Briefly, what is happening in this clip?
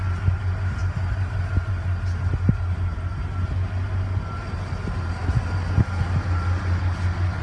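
Pickup truck engine idling: a steady low hum, with scattered light knocks.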